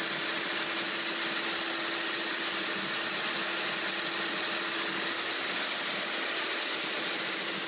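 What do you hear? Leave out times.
MTU marine diesel engine running steadily in a closed engine room: a loud, even mechanical noise with a steady high-pitched whine above it.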